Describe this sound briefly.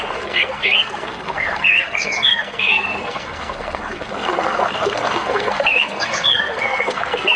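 River water flowing steadily, with short high bird calls coming in a few brief clusters over it.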